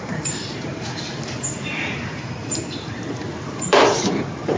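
A short, high chirp repeating steadily about once a second in the background, with a sharp clatter about four seconds in that is the loudest sound.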